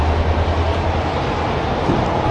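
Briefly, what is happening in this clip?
Freight train of loaded flatcars rolling past at low speed behind red diesel locomotives.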